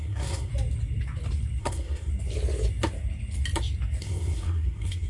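Scattered sharp clicks and light taps, six or seven at uneven intervals, over a steady low hum.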